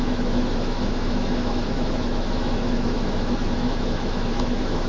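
Steady low hum with a faint even hiss and one held low tone: the background drone of a running appliance such as an air conditioner or fan.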